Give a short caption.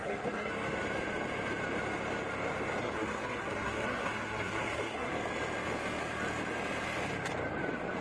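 Motorcycle engine running steadily on the road with a constant rush of wind over a head-worn microphone, the engine note drifting a little in pitch.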